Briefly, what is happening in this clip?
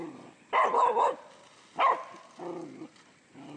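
Small black-and-tan dog barking at a toy remote-controlled car in short, sharp bursts.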